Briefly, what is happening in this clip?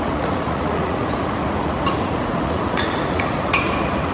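Badminton rackets striking a shuttlecock during a doubles rally.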